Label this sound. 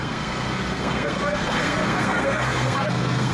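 voices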